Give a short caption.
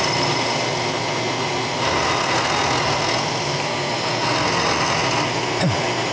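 Vertical milling machine running.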